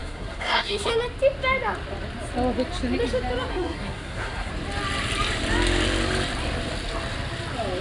Busy early evening street corner at Route Sidi Abdelaziz
(Sony D50, OKM2)
Marrakesh, Morocco, 28 February 2014, 18:00